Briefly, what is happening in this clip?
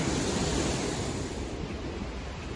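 Waterfall and river rapids rushing.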